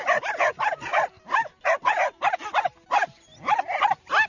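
Rapid, high-pitched dog barking: short yapping barks several a second, with brief pauses between bursts.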